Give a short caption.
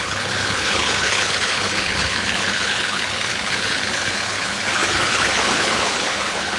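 Lionel O gauge Scout steam locomotive running on three-rail track: a steady electric motor hum under the rattle of its wheels on the metal rails, growing louder a few times.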